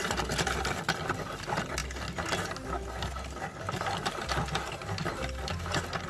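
Electric meat grinder running, its auger turning and churning sugar-coated gummy candy strands, with a steady motor hum under a dense, irregular clatter of clicks.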